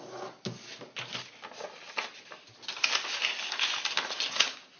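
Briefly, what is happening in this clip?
Kraft paper being folded and creased by hand, rustling in irregular bursts with sharp clicks and short quiet pauses between.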